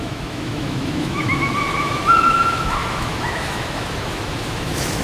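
Clear whistled notes, a few held tones stepping up and down in pitch for about two seconds, over a steady background hiss.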